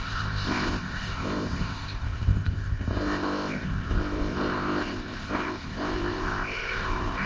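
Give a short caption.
Motocross dirt bike engine revving up and down again and again at racing pace, heard from the rider's helmet.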